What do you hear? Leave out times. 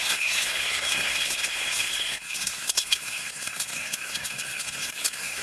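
Continuous metallic rattling and clatter of a 2 mm aluminium sheet being clamped and folded to 90 degrees on a Magnabend sheet-metal folder.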